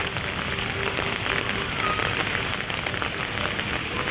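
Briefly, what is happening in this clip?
Rain falling steadily on leaves, grass and wet ground, a dense, even patter of many small drop hits.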